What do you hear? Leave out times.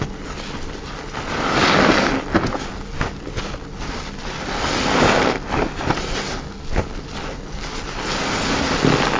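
A very big car wash sponge soaked with detergent being squeezed over and over.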